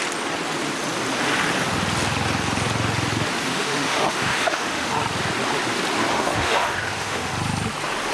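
Steady rushing noise with no words, over which lions growl low a few times as they drag a buffalo calf out of the water.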